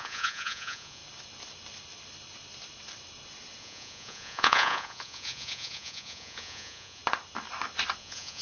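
Bristle cleaning brush scrubbing the degreaser-sprayed parts of a disassembled Glock pistol magazine. The strokes come in short bursts: a few in the first second, a quieter stretch, a louder stroke about halfway through, then a run of quick strokes near the end.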